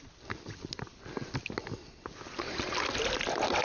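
Water sloshing and splashing around a soft plastic bottle held underwater with a sock over its mouth, filling through the sock as a coarse pre-filter, with scattered small clicks. The splashing grows louder in the last second and a half as the bottle is lifted out and water runs off the sock.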